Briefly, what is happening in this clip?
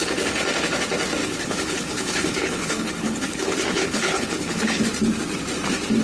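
Freshly honed Kobar Solingen straight razor cutting lathered stubble on the neck: a fine, crackling scrape in repeated strokes.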